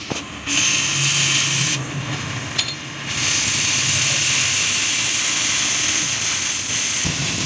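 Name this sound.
cutting torch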